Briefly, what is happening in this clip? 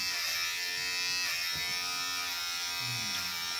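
Electric hair clippers running with a steady buzz as they cut short hair, the pitch wavering slightly as the blade meets the hair.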